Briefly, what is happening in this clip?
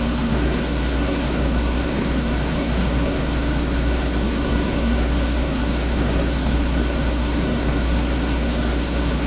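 Steady electrical hum with hiss, unchanging throughout, with no pulsing heartbeat in it.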